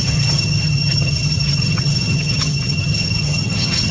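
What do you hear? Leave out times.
Insects droning in the forest: a steady, high-pitched whine held at one pitch, over a low rumble with a few faint clicks.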